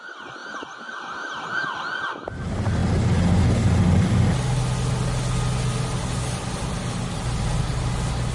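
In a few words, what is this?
siren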